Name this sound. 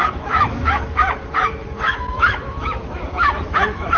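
dog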